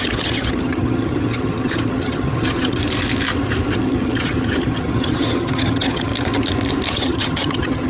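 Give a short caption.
Plastic instant-noodle seasoning sachets crinkling and being torn as powder and dried vegetable flakes are shaken into a paper cup, over a steady low hum.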